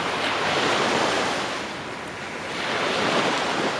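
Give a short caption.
Small sea waves breaking and washing up a sandy beach.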